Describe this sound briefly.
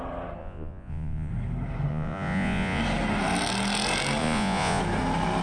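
Vehicles drag racing at close range, engines running hard. First a car accelerates down the strip.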